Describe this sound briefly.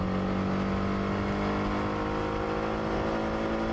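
TVS Apache RR 310's 312 cc single-cylinder engine running under way at a steady cruise, its note climbing slowly.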